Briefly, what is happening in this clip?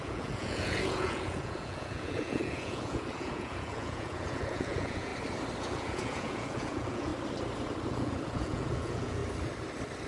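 Steady city street traffic heard from a moving bicycle: a low rumble of engines and tyres.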